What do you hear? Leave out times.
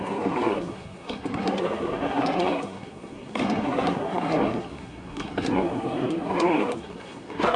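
Mountain bike ridden on a dirt forest trail: tyres rolling and rumbling over the ground, with frequent knocks and rattles from the chain and frame.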